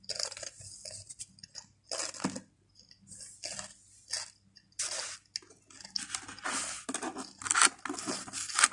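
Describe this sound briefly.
Pringles potato crisps crunching as they are bitten and chewed close to the microphone.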